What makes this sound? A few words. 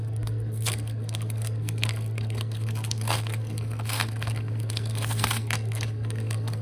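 card pack wrapper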